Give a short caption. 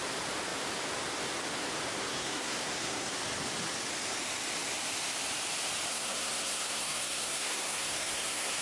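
Water of the Tad Lo waterfall and its river rushing over rock.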